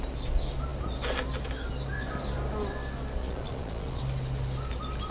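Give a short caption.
Low outdoor ambience: small birds chirping now and then over a steady low hum, with a couple of faint crackles from the burning paper noodle cup.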